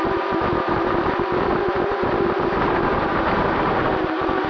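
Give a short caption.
Eachine Falcon 250 quadcopter's brushless motors and propellers whining steadily in fast forward flight, heard from on board with choppy wind rumble on the microphone.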